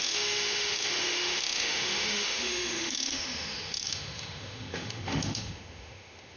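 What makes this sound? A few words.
ratchet wrench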